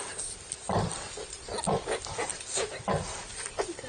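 Pig grunting: short grunts about once a second, four in all.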